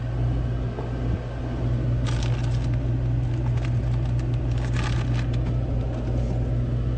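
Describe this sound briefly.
Steady low mechanical drone of a boat's onboard machinery, with light clinks and knocks of things being handled in a small refrigerator.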